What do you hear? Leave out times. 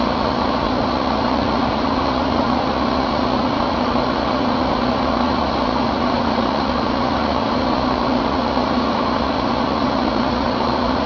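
2019 Volvo D11 inline-six diesel truck engine idling steadily, heard up close at the open engine bay, with no change in speed.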